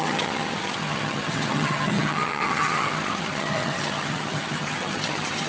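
Steady outdoor breeze noise, with a few soft low thumps about one and a half seconds in.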